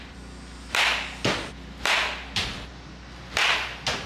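Baseball bat hitting balls off a batting tee in a batting cage: a series of sharp cracks, about one a second and some in quick pairs, with one duller thump among them.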